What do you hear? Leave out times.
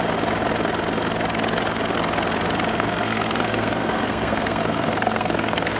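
Disaster-management helicopter hovering overhead: a steady rotor and turbine noise with a high, constant turbine whine.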